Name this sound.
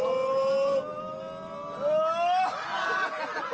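voices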